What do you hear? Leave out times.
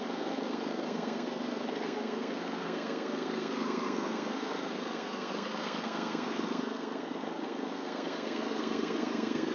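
Small petrol engine of a walk-behind cultivator running steadily under load as it tills a furrow.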